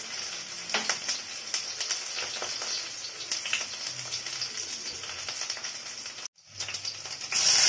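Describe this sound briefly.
Curry leaves and chopped onion frying in a stainless steel kadai.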